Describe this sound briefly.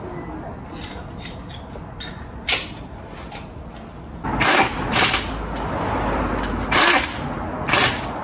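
Metal tools and parts clinking and knocking during work on the underside of a car, as its limited-slip differential is fitted.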